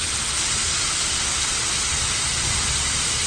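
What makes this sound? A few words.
background noise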